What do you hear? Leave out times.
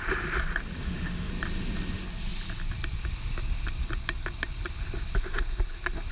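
Wind buffeting the camera microphone and longboard wheels rolling on asphalt at speed down a mountain road.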